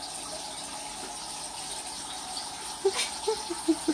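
Turtle-tank water filter running: a steady rush of water with a faint constant hum. About three seconds in, a handful of short water plops and a click are heard.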